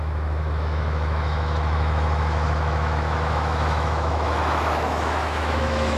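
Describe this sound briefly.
Highway traffic with a heavy truck.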